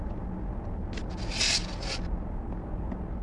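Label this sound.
hand rubbing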